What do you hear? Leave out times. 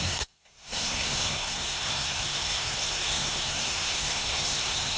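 Chili-paste sauce simmering in a frying pan, a steady bubbling hiss.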